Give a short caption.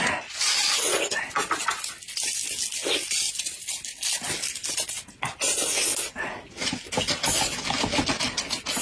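Close-up eating sounds: chewing and slurping of noodles and spooned yogurt, with irregular clicks of chopsticks on a plate and a spoon in a plastic cup.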